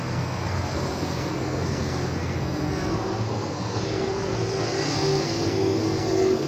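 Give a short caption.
A motor vehicle's engine running steadily.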